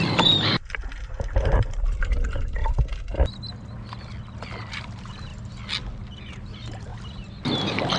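Wind and water noise around a small boat. It drops away suddenly about half a second in to a quieter stretch of scattered knocks and clicks over a faint low hum. The loud wind and water noise comes back near the end.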